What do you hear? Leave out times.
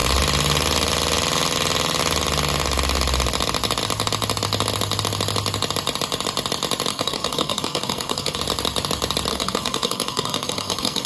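Miniature Knucklehead V-twin model engine: a few sharp clicks as it is handled.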